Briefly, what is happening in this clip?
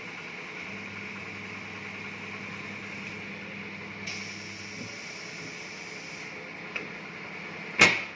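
Tyre-changer machine working a large off-road tyre.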